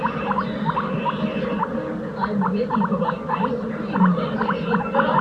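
Guinea pigs chewing hay: a quick, faint run of small crunches, several a second, getting busier in the second half.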